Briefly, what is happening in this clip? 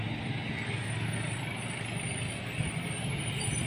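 Box delivery truck's engine running steadily as the truck approaches and draws up close.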